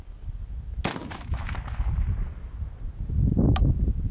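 A single shot from an AR-style rifle with an 18-inch heavy fluted 5.56 NATO barrel about a second in: a sharp crack followed by a decaying echo. A fainter sharp click comes near the end.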